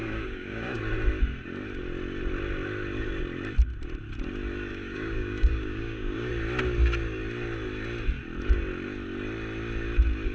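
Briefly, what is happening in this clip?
A YX 140 pit bike's single-cylinder four-stroke engine running under load, its revs rising and falling repeatedly as it climbs a rough, rocky trail, with a few sharp knocks from the bike over the bumps.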